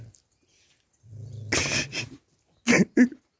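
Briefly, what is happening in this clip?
Two dogs in a dominance scuffle: low growling.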